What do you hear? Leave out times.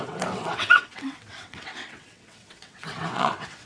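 Small dog growling in play, in repeated short bursts, as it spins and snaps at a person's waving hand.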